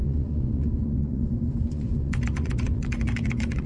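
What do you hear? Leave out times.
Steady low rumble of a car driving, road and engine noise with a faint steady hum.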